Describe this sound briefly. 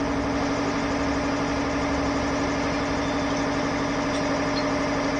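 A machine or engine runs steadily with an even, unchanging hum.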